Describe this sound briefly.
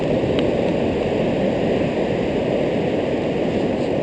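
Wind buffeting the microphone of a dog's collar camera: a steady low rushing noise that does not let up.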